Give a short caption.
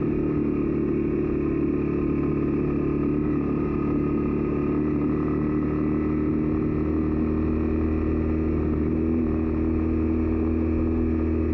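Honda CB300F's single-cylinder engine running at a steady cruising speed, its pitch holding nearly constant.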